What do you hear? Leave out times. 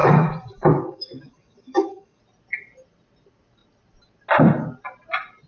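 A series of separate thunks and light knocks as a small gasoline model-aircraft engine and its ignition module are handled and set down on a tabletop, with a few small clinks of metal parts.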